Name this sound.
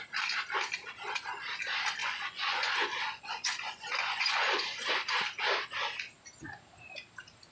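rag rubbing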